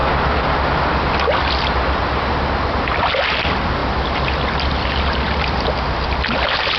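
Hooked asp splashing at the surface close to the bank while being played on a fly rod, twice, about three and a half seconds in and again near the end, over a steady hiss of the river.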